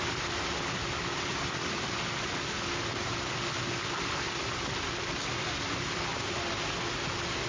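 Steady, even rushing noise with no breaks, and a faint steady hum beneath it.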